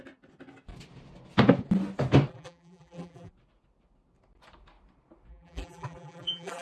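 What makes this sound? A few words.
track saw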